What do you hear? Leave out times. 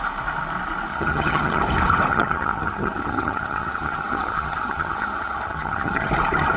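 Underwater sound through a camera housing.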